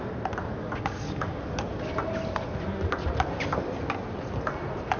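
Table tennis ball in a doubles rally, clicking back and forth between the bats and a Tibhar Smash 28 table: a quick, even run of sharp clicks, about three a second.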